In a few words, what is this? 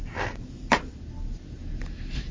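cable plug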